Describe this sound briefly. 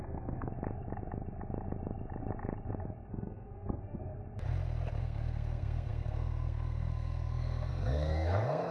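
Kawasaki Z1000 inline-four motorcycle engine running.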